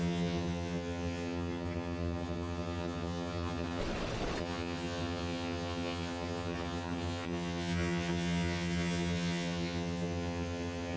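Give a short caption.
Approaching thunderstorm.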